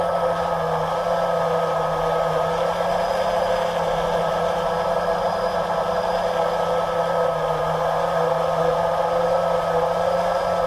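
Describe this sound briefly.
Electric motors and propellers of a hovering multirotor drone, heard from its own onboard camera: a steady, loud whine with low tones that drift up and down as the motors adjust.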